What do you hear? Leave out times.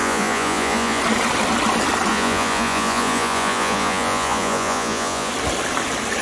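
Small creek running over rocks.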